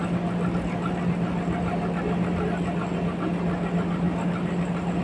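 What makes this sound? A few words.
bandsaw sawmill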